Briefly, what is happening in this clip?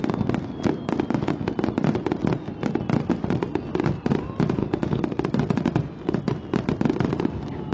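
Starmine fireworks barrage.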